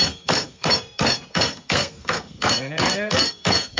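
Chicken breast being pounded flat inside a plastic bag on a table, struck with a bottle in quick, even blows, about four a second, to tenderize it.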